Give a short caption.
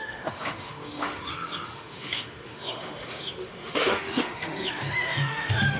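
Free-ranging chickens clucking, with many short high chirps repeating throughout.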